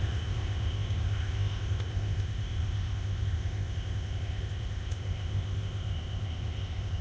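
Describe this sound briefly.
Vehicle engine and road noise as it drives at a steady pace along a snowy dirt track, a constant low drone with a faint high whine above it.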